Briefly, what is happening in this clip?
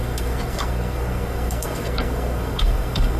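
Computer keyboard keys clicking in short, irregular bursts as a password is typed, over a low steady hum.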